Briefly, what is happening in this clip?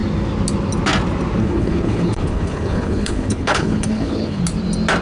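A steady low mechanical drone, with scattered sharp clicks and knocks on top.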